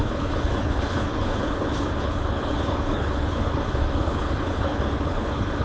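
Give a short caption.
Mercedes-Benz Citaro Facelift city bus engine idling while the bus stands at a stop.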